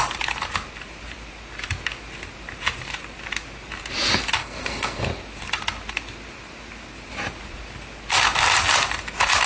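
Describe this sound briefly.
Plastic Crazy 3x3 Plus Mars twisty-puzzle cube being turned by hand: quick runs of clicks as the layers snap round, broken by short pauses.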